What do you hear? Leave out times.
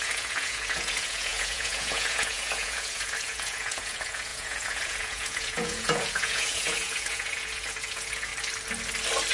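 Chicken legs and thighs frying in hot oil in a pot: a steady crackling sizzle, broken by a few brief knocks as pieces are lifted out.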